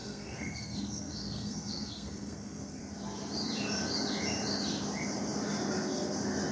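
Small birds chirping in quick, short, high notes, several a second, over a faint steady low hum.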